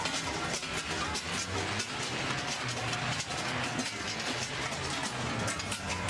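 Large cowbells on passing Krampus costumes clanging in a dense, irregular jangle, over a steady low engine-like drone.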